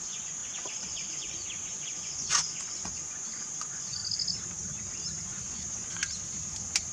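Steady, high-pitched drone of insects, with a few sharp clicks, the loudest about two and a half seconds in, and a brief bird chirp partway through.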